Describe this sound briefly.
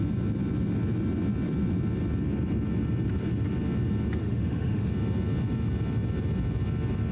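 Cabin noise of a Boeing 737-800 on its takeoff roll: its CFM56 jet engines run steadily at takeoff thrust, with a steady whine over a heavy rumble from the wheels on the runway.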